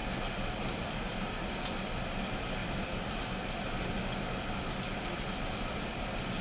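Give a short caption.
Coffee roaster running mid-roast: the steady whir of its drum motor and fan, with occasional faint ticks.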